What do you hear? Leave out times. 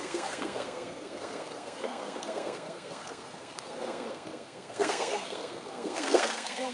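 Lakeshore ambience: water lapping steadily.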